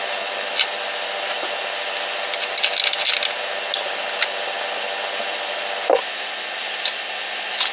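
Scattered small metallic clicks and ticks, with a quick cluster about three seconds in, from a chain master-link press tool and the N54 engine's high-pressure fuel pump drive chain being handled while the master link is fitted. A short squeak about six seconds in is the loudest sound.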